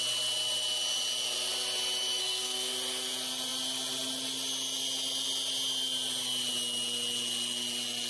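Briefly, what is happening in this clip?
Corded electric orbital polisher fitted with a sanding disc, wet-sanding a plastic headlight lens.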